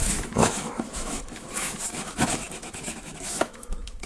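Knife blade slitting the packing tape along a cardboard box's seam: a series of short, scratchy scraping strokes against the tape and cardboard.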